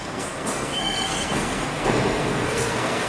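A Fujitec traction elevator arriving at the landing and its doors sliding open: a steady mechanical rumble that grows gradually louder, with a few faint steady tones in the first half.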